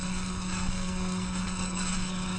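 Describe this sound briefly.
Steady electrical mains hum and buzz in the microphone signal.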